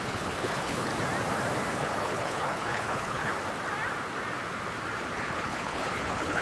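Steady rush of choppy sea water and wind on open water, with a few faint, short, higher sounds now and then.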